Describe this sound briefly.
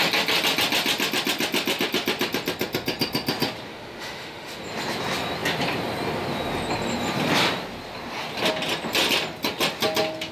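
Hydraulic breaker on a JCB 3DX backhoe loader hammering into concrete.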